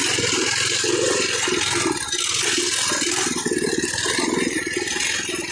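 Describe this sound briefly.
TrailMaster MB200 mini bike's single-cylinder four-stroke engine running while the bike is ridden over rough, rutted grass, its note surging and easing unevenly with the throttle.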